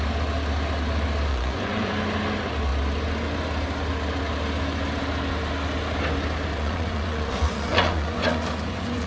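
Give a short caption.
Heavy diesel engines of an excavator and dump truck running steadily, with a deep drone and a few short sharp knocks spread through.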